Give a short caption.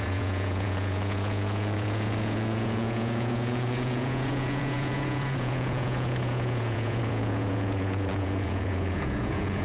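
Motorcycle engine running under load on an uphill ride.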